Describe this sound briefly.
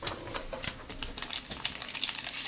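Trading cards being handled and set down on a table mat: scattered light clicks and taps with soft crinkling and rustling of cards and pack wrappers.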